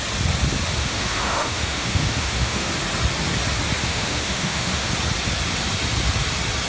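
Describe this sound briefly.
Self-serve car wash high-pressure wand spraying a rinse, a steady loud hiss of the water jet striking the branches of an artificial Christmas tree, with a steady low hum underneath.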